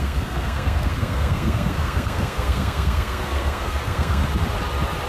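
A 12-inch shutter exhaust fan running, a steady rush of air with a low rumble, and a faint whine that wavers in pitch midway through.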